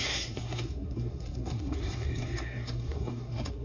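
Trading cards being handled: a short swish as a card slides off the stack at the start, then scattered faint clicks and taps of card edges.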